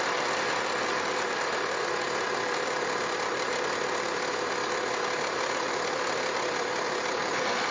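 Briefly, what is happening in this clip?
Milling machine spindle running a carbide-insert face mill through a light finishing cut (about ten thousandths) across a metal block: a steady machine whine over dense cutting noise.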